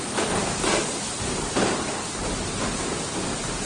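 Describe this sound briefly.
Inside a water mill: a steady rush of water.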